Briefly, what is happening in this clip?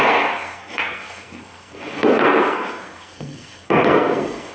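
Strips of hardwood offcut being set down and shuffled on a perforated MDF workbench.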